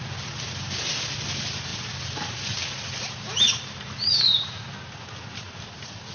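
Two short, high-pitched animal calls about half a second apart, each falling in pitch, the second a little longer, over faint rustling of dry leaves.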